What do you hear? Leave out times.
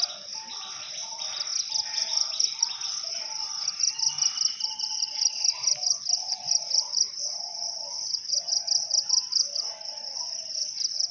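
Insects trilling in a steady, high-pitched, fast-pulsing chorus.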